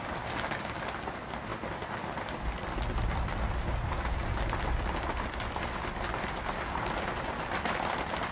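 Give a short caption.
Steady rain falling, an even hiss and patter.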